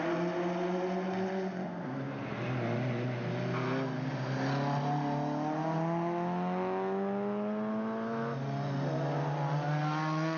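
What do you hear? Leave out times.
Race car engines accelerating hard, their pitch climbing through each gear and dropping at every upshift, as cars pass one after another.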